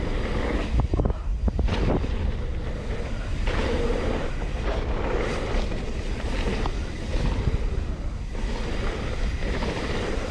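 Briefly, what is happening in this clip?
Mountain bike ridden fast down dirt singletrack: wind rumbling on the microphone, with tyres running over dirt and leaf litter and frequent short rattles and knocks as the bike goes over bumps.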